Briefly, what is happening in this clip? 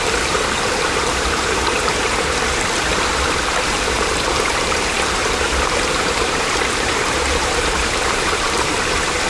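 Small mountain stream flowing steadily, an even rush of water noise.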